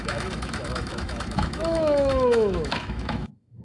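Minotaur direct-drive legged robot running on asphalt, heard from its video clip: rapid clicks of its feet and motors, with a smooth falling whine about two seconds in. The sound cuts off abruptly about half a second before the end.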